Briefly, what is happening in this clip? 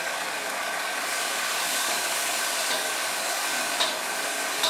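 Steady whirring drone of a kitchen fan motor.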